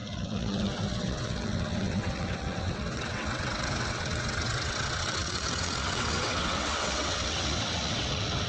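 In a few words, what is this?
excavator engine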